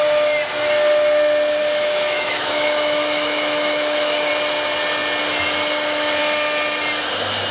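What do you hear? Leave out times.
CIMTECH 1325 wood CNC router cutting a board: a steady rush of spindle and cutting noise.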